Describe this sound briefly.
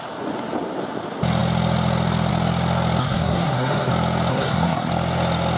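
John Deere 5310 tractor's three-cylinder diesel engine running steadily as it pulls a leveling blade through mud.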